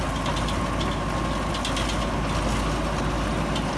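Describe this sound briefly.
Tractor engine running steadily under load while driving a Yodha super seeder, whose rotor blades churn the soil. Scattered sharp clicks and knocks come through the dense, steady noise.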